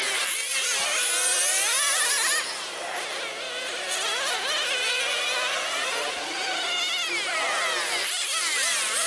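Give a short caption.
Several nitro RC sedans racing, their small glow-fuel two-stroke engines buzzing at high pitch and revving up and down in overlapping rising and falling whines.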